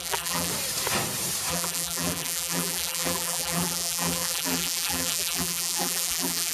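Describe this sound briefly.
Steam locomotive pulling away.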